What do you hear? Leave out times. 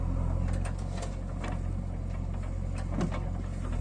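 Recorded tractor engine sound laid over the footage, running steadily.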